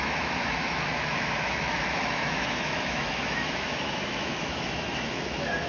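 Steady aircraft engine noise from an airliner on or near the runway, a dense, even sound that neither rises nor falls.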